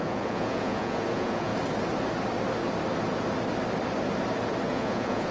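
Water churning and bubbling hard in a stainless-steel shrimp washing tank: a steady rushing noise.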